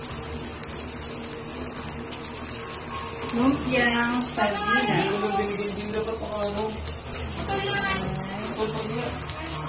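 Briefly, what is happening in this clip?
Sardine spring rolls frying in shallow oil in an aluminium wok.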